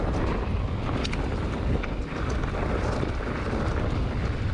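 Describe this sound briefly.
Wind buffeting an action camera's microphone as a mountain bike runs fast downhill, with tyres rolling over loose dirt and gravel and frequent knocks and rattles from the bike over bumps.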